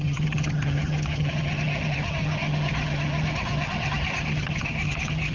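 Baitcasting reel being cranked to wind in line: a steady whirr lasting about six seconds, with small clicks over it.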